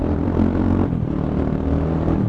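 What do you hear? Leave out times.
Bajaj Pulsar 220F's single-cylinder engine running under way.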